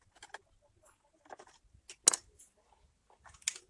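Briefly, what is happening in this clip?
Scattered faint clicks and knocks of hard plastic housing parts and small screws being handled as an electric clothes iron is taken apart by hand, with a few sharper clicks among them.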